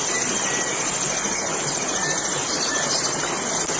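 A steady, faint, high-pitched chorus of crickets chirring, with a single sharp click near the end.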